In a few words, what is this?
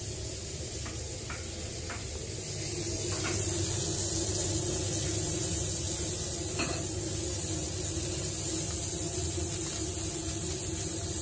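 grilling meat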